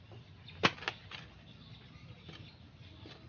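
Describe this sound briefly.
A hand hoe chopping into damp soil.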